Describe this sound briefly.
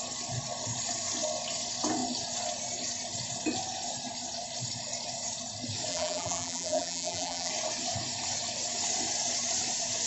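Pork slices and tofu frying in oil in a pan: a steady sizzle.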